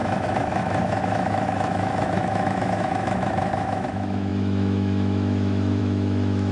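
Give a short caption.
Motorboat engine running at a steady speed while towing an inflatable tube, over wind and water noise.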